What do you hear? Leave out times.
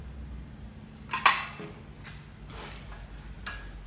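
A few brief clicks and rustles from handling wires and tools during soldering work.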